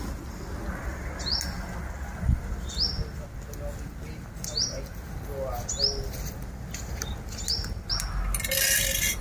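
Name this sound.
bird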